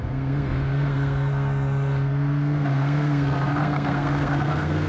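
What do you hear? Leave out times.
Polaris Indy XC 850 snowmobile's two-stroke twin engine running under way on the trail at a steady pitch.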